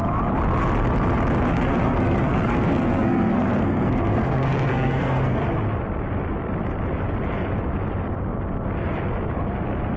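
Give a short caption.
Wind rushing over the microphone of a camera carried aboard a flying RC model plane.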